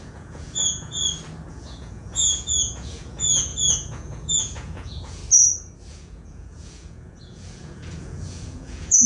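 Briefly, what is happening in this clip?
Female green-winged saltator (trinca-ferro) calling: short, high chipping notes, often in quick pairs and runs, with a few louder single calls.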